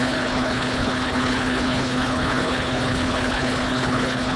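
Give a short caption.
Skyhunter RC plane's motor and propeller running steadily in flight, heard from the camera mounted on the plane: a constant hum over a broad rush of air noise.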